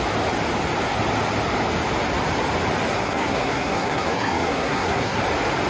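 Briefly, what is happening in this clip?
River water rushing steadily over rocky shoals, an even, unbroken rush.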